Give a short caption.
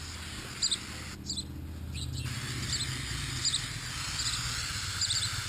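Aerosol can of Tal-Strip aircraft paint remover hissing as it is sprayed in long bursts, with a couple of short pauses.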